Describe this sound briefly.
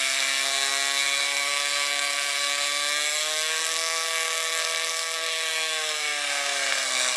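Portable fire pump's engine running at high revs while it pumps water through the hoses.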